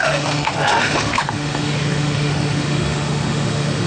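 A gorilla's short, sharp mouth noises close to the microphone, quickly repeated for about a second and a half, then giving way to a steady low hum.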